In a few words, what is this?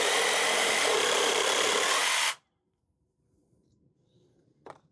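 jigsaw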